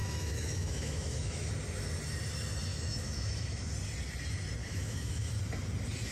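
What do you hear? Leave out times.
Double-stack intermodal container cars of a freight train rolling past close by: a steady low rumble of steel wheels on the rails.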